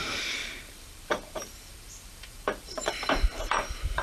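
Metal lathe apron parts clinking and knocking as they are handled, after a soft rustle at the start. A few scattered clicks come first, then a quicker run of knocks through the last second and a half, the loudest about three and a half seconds in.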